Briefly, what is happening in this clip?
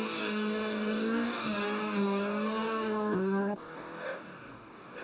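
Rally car engines revving hard, the note climbing and dipping as the cars drive through the corners.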